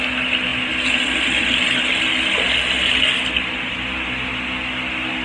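Tap water running into a bathroom sink for a few seconds, stopping about three and a half seconds in, over a steady background hiss and hum.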